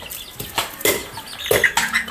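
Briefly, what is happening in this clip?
Cleaver chopping hard, unstewed dried buffalo hide on a wooden chopping block.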